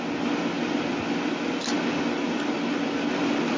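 Steady low background hum, with one sharp click about halfway through and a fainter click near the end as small plastic parts of a TI-84 graphing calculator are pried and handled with a tool.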